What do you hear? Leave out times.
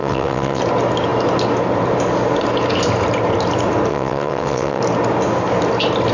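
Wet, swollen Orbeez water beads dripping and pattering back into a metal bowl of water as gloved hands scoop them up and let them fall, with many small scattered drips and clicks over a steady hum.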